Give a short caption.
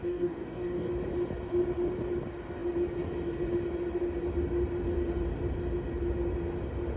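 Freight cars of a passing freight train, covered hoppers and gondolas, rolling by with a continuous rumble of wheels on rail.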